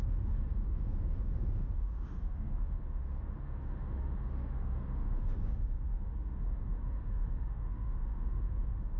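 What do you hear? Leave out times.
Steady low rumble of a car driving along a road.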